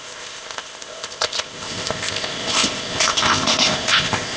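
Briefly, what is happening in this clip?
Small clicks and taps of wire connectors and parts being handled on a pan-tilt camera mount, growing denser, with one sharp click.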